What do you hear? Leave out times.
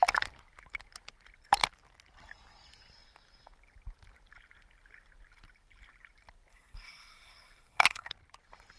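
Small sea waves sloshing and slapping against a camera held at the water's surface, with irregular sharp splashes as it dips in and out.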